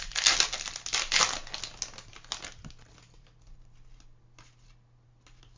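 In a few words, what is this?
card wrapper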